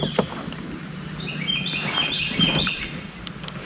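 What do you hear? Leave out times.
Knocks and clicks of gear being handled in a fishing kayak over a steady low hum.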